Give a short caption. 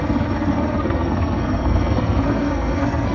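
Erickson Air-Crane (Sikorsky S-64 Skycrane) twin-turbine heavy-lift helicopter hovering with a slung load: steady rotor and turbine noise with several held tones.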